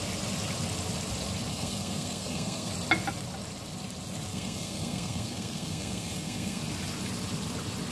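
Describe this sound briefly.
Hot oil sizzling and bubbling steadily as breaded chicken drumsticks deep-fry in a pan.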